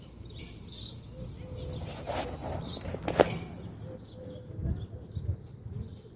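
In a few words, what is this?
bird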